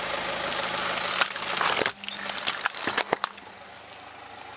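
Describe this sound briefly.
Car tyre rolling over plastic toys and crushing them: several quick runs of sharp cracks and crunches as the plastic breaks, over the steady idle of the car's engine.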